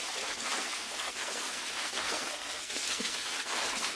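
Surface noise of a damaged home-recorded Wilcox-Gay Recordio acetate disc: a steady hiss with faint scattered crackles between the voices.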